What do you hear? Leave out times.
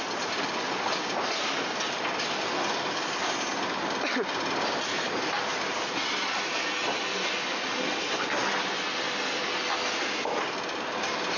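Automatic carton packaging line running: conveyors and machinery making a steady clatter with frequent clicks and knocks, over a faint hum that comes and goes.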